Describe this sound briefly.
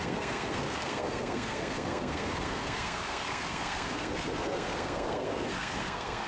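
Asakura's three linked wooden irrigation waterwheels turning, water splashing and pouring steadily from their buckets back into the channel. Wind buffets the microphone.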